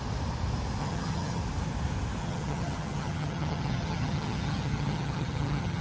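Niagara Falls' American Falls plunging over its brink: a steady, deep, unbroken rush of falling water.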